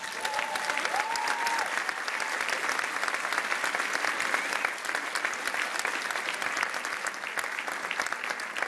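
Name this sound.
applause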